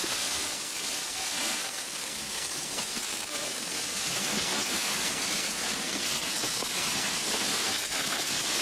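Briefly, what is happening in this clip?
Dry brush and leaves rustling and crackling steadily, with scattered small snaps.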